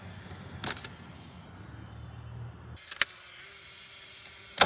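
Cordless nail gun firing nails into pallet boards: two sharp shots, one a little past three seconds in and a louder one near the end, with a smaller knock about a second in. A steady low hum runs under the first three seconds.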